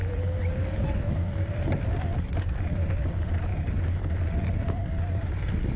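Fat-tyre electric bike riding over snow: a steady low rumble from the knobby tyre and wind on the microphone, with the electric motor's thin whine wavering and drifting slowly up in pitch.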